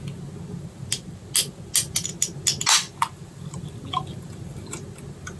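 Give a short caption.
Aluminium can of Strong Zero chuhai pulled open by its tab.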